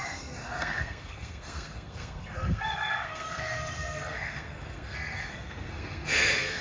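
Rooster crowing: one drawn-out crow about two and a half seconds in, with the tail of an earlier crow just at the start.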